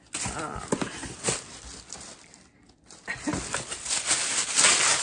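Wrapping paper crinkling and rustling as an item is unpacked from a cardboard box. A few light knocks and clicks come in the first second and a half, and the crinkling starts about three seconds in and grows louder toward the end.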